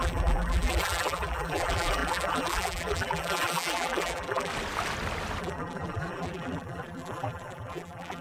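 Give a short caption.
Water rushing and splashing along a sailboat's hull as it sails with the engine off, with wind buffeting the microphone.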